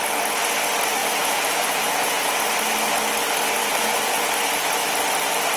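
Jeep Commander's 5.7-litre Hemi V8 idling steadily and smoothly, with the number 7 fuel injector, which the engine computer had shut off for a misfire, working again.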